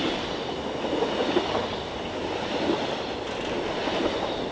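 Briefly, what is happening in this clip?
Intermodal container freight train passing at speed.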